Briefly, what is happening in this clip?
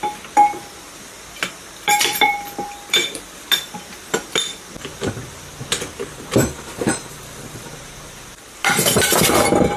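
Hand tools clinking and knocking against the flywheel hub of a scrap diesel engine being taken apart, single metallic taps, some with a short ring.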